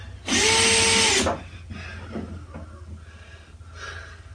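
Power drill run once for about a second, its motor spinning up, holding a steady whine and winding down.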